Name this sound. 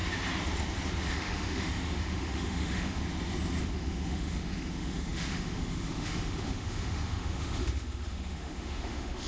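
freight train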